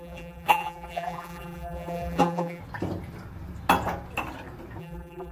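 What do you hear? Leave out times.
A few scattered drips and light knocks, about four in all, over the low steady rumble of a lit gas burner, with a little water in a stainless steel pot heating above it.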